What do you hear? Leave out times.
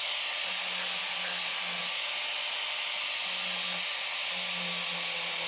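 Electric grinder fitted with a sanding disc, running at speed against a wooden knife handle: a steady high whine whose pitch dips briefly several times as the disc is pressed into the wood.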